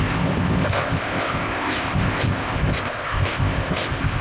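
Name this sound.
hand scraper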